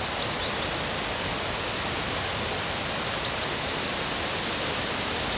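Steady outdoor background hiss, with a few faint, short high chirps about half a second in, around the middle and near the end.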